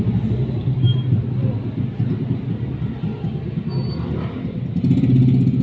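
An engine running steadily with a low pulsing note; it eases a little in the middle and grows louder about four and a half seconds in.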